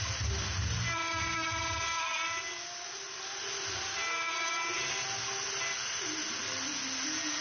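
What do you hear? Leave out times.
CNC mill spindle cutting an aluminium plate with an end mill, over a steady hiss from the air or coolant nozzle.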